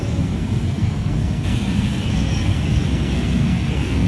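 Steady rumble of nearby road traffic, with a hissier background cutting in abruptly about one and a half seconds in.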